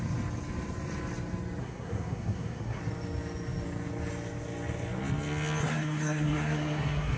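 Radio-controlled model airplane's engine running in flight overhead: a steady drone whose pitch shifts about five seconds in.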